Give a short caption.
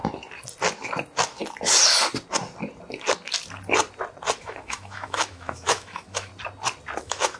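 Close-miked chewing of fresh kimchi and boiled pork: dense, rapid crunching with wet mouth sounds, and a few louder bursts.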